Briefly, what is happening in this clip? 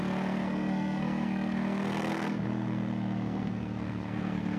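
KTM 890 Duke R's 889 cc parallel-twin engine through an Arrow Pro Race silencer with its dB-killer baffle fitted, ridden on the road.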